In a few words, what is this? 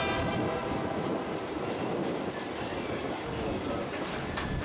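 steam train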